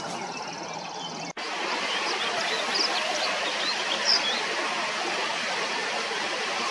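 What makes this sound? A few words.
stream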